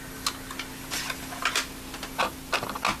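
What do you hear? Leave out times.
Clicks and clunks of an 8mm tape cassette going into a Kodak Kodavision Series 2000 camcorder, its compartment shut and its buttons pressed.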